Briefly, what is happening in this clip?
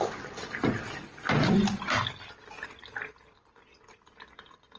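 Water running in a Manfield washer-dryer while its fill and drain are tested.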